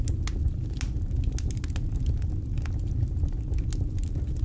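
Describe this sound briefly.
Wood fire burning in a fireplace: a low steady rumble of flames under frequent sharp crackles and pops.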